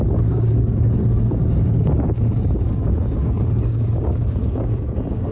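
Motorboat engine running steadily with a low hum, under a loud rush of wind on the microphone and churning wake water.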